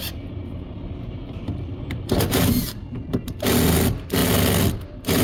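Cordless power driver run against screws in a car door's inner frame, in four short bursts of about half a second each, starting about two seconds in.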